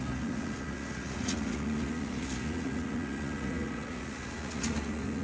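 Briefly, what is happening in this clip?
ODB LCT650 trailer-mounted leaf vacuum running steadily, its engine and fan droning while dry leaves are sucked into the hose, with an irregular crackle and rattle of leaves and debris going through.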